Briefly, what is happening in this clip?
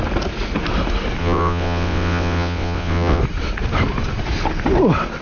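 Mountain bike descending a dirt trail: a steady rush of wind on the microphone with tyre noise on dirt and the bike rattling over bumps, with short knocks throughout.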